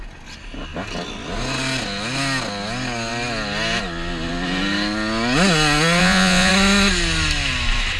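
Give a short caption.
Honda CR125 two-stroke single-cylinder dirt bike engine revving as it is ridden, its note rising and falling with the throttle.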